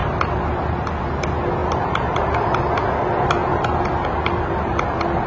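Female pileated woodpecker chiselling into a tree trunk: sharp, irregular wooden taps, about three a second, as it excavates a feeding hole.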